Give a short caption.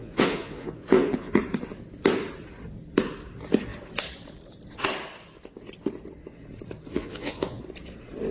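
Cardboard retail box being handled and opened by hand: many sharp taps and clicks with some tearing and crinkling.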